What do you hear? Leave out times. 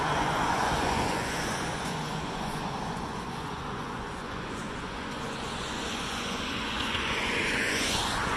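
Street traffic: vehicles passing one after another.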